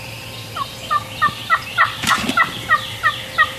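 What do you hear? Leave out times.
Wild turkey calling.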